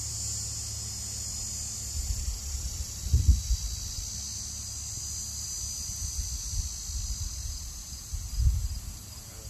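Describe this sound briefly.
Steady, high-pitched chorus of insects droning without a break.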